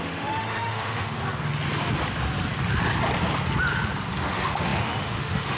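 Shallow sea water washing at the shore, with wind on the microphone and a low steady hum of a distant motor under it. Faint short high chirps come and go.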